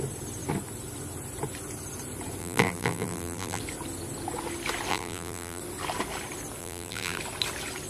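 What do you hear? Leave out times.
Footsteps through tall, dry grass, with stems rustling and swishing and several sharp snaps, over a steady high drone of insects.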